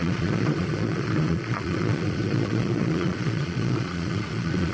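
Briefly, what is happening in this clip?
Motor vehicle engines running on a road, a steady rumble with wind noise on the microphone.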